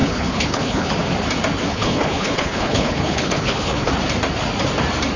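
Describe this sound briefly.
SHMS500-2 wood wool machine running, shaving wooden billets into wood wool, with a steady clattering rattle made up of many small clicks.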